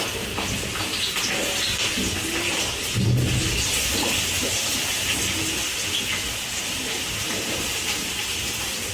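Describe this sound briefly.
Hot oil sizzling in a steel kadhai on a gas stove.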